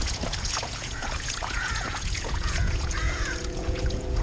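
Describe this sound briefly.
Rubber rain boots splashing and stepping through puddles on wet pavement, with many sharp ticks of water drops on the camera housing. Short harsh calls come several times, often in pairs.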